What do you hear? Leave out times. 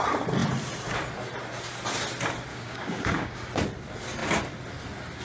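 Bowling alley noise.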